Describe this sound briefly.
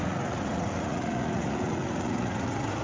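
Supercharged LQ4 6.0 L V8 of a giant custom Jeep mud truck, revving up and down as it pushes through a deep mud pit, its pitch rising and falling again and again.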